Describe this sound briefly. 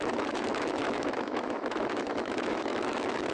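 Strong wind, a loud steady rush with a few brief louder gusts.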